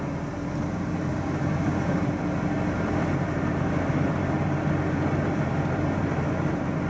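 Bus running steadily, an even engine hum with road noise and no change in speed.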